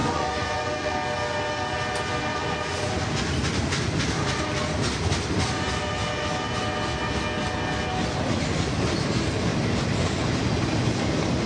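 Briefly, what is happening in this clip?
Freight train of boxcars rolling past, wheels clacking over the rail joints, with a steady rumble and rattle of the cars. A locomotive horn sounds in long blasts: one ends just as the sound begins.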